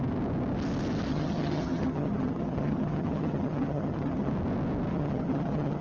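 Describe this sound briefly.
Steady, loud drone of a PZL M28 Bryza's twin turboprop engines and propellers, heard from inside the cabin in flight.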